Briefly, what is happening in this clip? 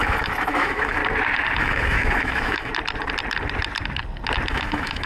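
Mountain bike ridden fast down a rough gravel trail: tyres rumbling and crunching over stones, with an irregular clatter of rattles and knocks from the bike, over a steady rush of wind on the microphone.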